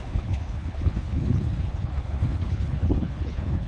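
Wind buffeting the microphone: an uneven low rumble that rises and falls in gusts.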